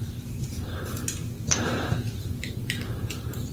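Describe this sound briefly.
Carving knife making small slicing cuts in basswood: faint, irregular clicks and short soft scrapes as the blade works in and chips come away.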